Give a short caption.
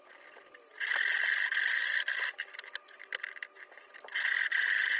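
Power tool work: three loud bursts of grinding or sanding noise.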